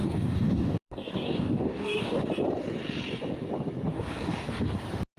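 Hero Glamour XTEC motorcycle on the move, with wind buffeting the microphone over the engine and road noise. The sound drops out briefly twice, about half a second in and near the end.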